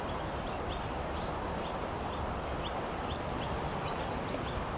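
Small birds chirping in short calls, about one or two a second with a little burst about one and a half seconds in, over a steady low rush of wind.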